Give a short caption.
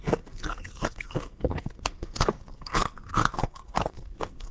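Hard ice cubes coated in matcha powder being bitten and chewed close to the microphone: a dense, continuous run of sharp cracks and crunches.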